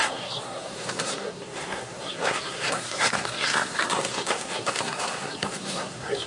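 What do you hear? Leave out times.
Indistinct background talk from several people, with scattered short clicks and knocks.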